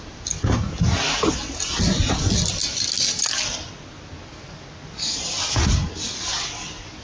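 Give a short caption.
Hands squishing and patting wet minced-meat mixture into balls.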